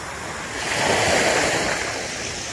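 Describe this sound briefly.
Small waves breaking and washing up onto a sandy beach.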